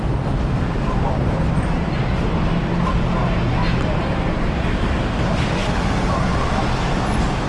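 Steady low background rumble, with faint voices now and then.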